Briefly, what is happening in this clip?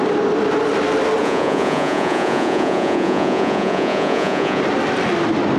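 Dirt-track race trucks' engines running at racing speed, a loud, steady drone from the field as trucks pass by on the oval.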